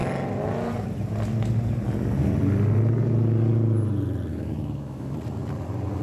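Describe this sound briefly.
Holden Commodore sedans driving past one after another, their engines running loudly and revving up and easing off several times.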